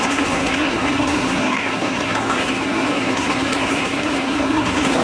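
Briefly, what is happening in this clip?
Small electric motor of a tinsmith's equipment running steadily with a whine.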